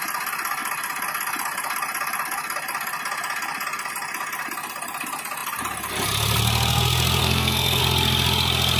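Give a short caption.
Tractor engine running, heard in edited pieces with abrupt cuts.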